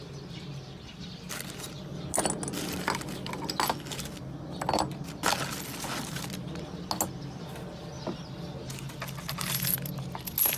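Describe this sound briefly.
Small metal hardware (spare caster wheels, steel pins, a drill bit) clinking and clicking as it is handled on wooden boards, in scattered strikes.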